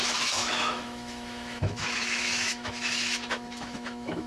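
Sandpaper rubbed by hand around the inside of a metal pulley bore to clean off a rust ridge, in quick even strokes that stop about a second in. After that come a few light knocks as the pulley is handled, over a steady hum.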